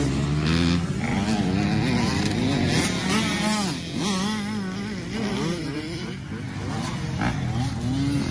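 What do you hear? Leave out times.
Dirt bike engines revving, their pitch rising and falling again and again, with more than one engine heard at once.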